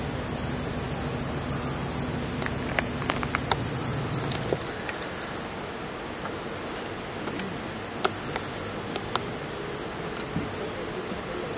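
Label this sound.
crickets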